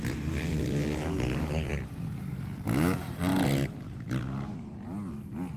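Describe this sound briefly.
Motocross bike engines revving up and falling back as riders pass through a corner.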